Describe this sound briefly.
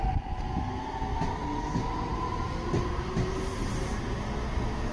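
Meitetsu electric train pulling away, its traction motors whining in several tones that rise in pitch as it gathers speed. The wheels click over rail joints more and more often.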